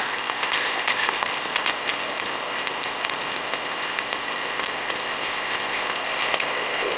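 Wood campfire crackling: irregular sharp pops and snaps, several a second at times, over a faint hiss.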